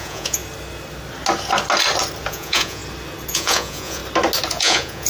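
Metal cookware and utensils clinking and knocking on a gas stove: about a dozen short, sharp clinks from about a second in, as the emptied non-stick kadai is handled on the burner.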